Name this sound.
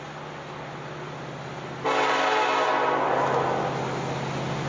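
train horn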